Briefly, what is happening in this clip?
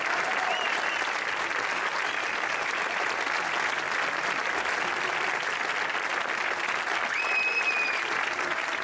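Audience applauding steadily in an auditorium, with a few short high calls from the crowd above the clapping.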